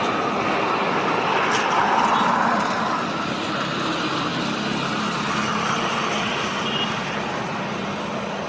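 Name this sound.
engine noise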